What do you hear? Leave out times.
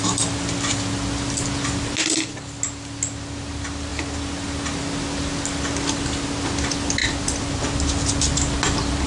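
Small hand tools clicking and tapping against the metal mechanism of a Rolleiflex Automat camera as a lever's pivot screw is set in place: a handful of scattered sharp ticks.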